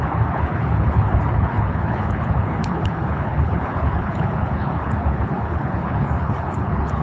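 Steady outdoor background noise with a low rumble and a few faint clicks scattered through it.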